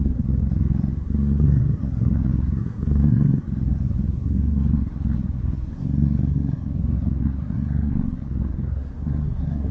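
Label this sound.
cat purr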